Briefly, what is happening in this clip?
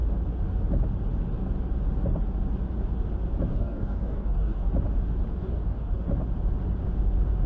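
A Land Rover's engine and tyre noise heard from inside the cabin as it drives through flooded streets, a steady low rumble.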